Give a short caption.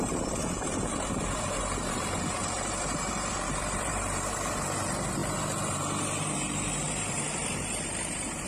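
JCB backhoe loader's diesel engine running steadily.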